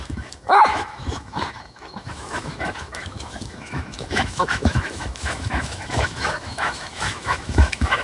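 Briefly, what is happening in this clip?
Two dogs play-fighting.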